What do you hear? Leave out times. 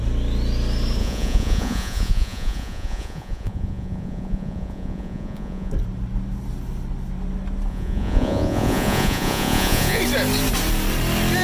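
Twin-turbocharged C8 Corvette's 6.2-litre LT2 V8 at full throttle from a launch.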